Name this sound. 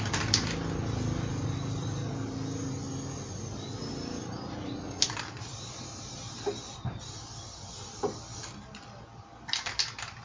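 spray paint can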